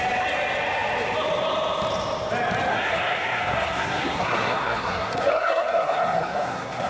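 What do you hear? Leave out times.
Basketball game in play: players shouting and calling to each other while a basketball is dribbled on the court.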